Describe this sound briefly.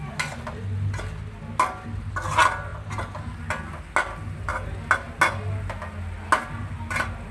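Metal utensils clinking and scraping against cookware or dishes in an irregular series of sharp strikes, some with a short ring, over a steady low hum.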